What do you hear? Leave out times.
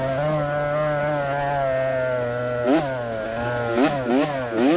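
A kids' motocross dirt bike engine running under way.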